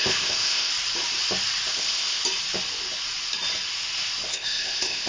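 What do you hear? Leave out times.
Chopped tomatoes, dry red chillies and spices sizzling in a little oil in a frying pan over a low flame, the tomatoes softened and nearly done. A metal spatula stirs them, with irregular scrapes and taps against the pan.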